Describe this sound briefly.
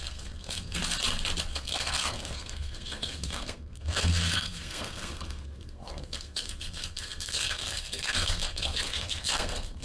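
Foil trading-card pack wrappers crinkling and tearing as packs of Panini Select football cards are ripped open by hand, in irregular bursts of rustling.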